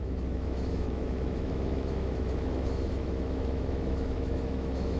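Paramotor engine and propeller running at a steady pitch, with a constant rushing noise underneath.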